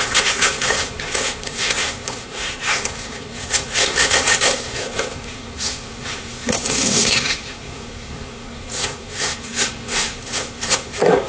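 Paintbrush bristles sweeping caked coffee grounds off the plastic interior of an automatic coffee machine: quick repeated brushing strokes, with a short lull partway through and a couple of sharper knocks, the loudest near the end.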